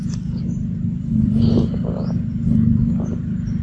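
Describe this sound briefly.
A steady low engine hum, like a motor vehicle running nearby.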